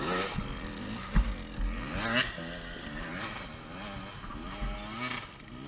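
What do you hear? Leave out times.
Dirt bike engine running at changing revs, heard from the rider's helmet.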